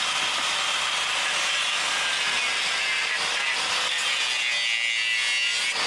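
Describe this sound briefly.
Handheld power grinder trimming a cow's hoof, a steady high-pitched grinding and sawing noise as the disc cuts into the horn.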